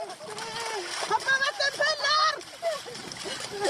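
Several people shouting while sliding and splashing through a shallow mud puddle. The shouts are loudest in the middle.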